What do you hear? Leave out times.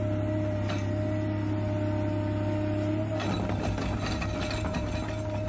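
Caterpillar excavator's diesel engine running under load with a steady low hum and a whine, while its single-shank ripper tooth tears through rock with scattered clinks and knocks.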